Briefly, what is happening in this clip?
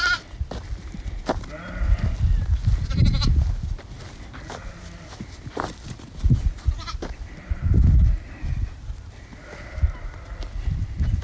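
Sheep bleating: separated lambs and ewes calling to each other.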